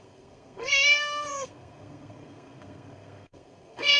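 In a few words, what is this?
cat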